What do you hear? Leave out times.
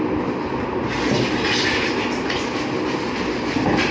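Packaging being handled in a cardboard box.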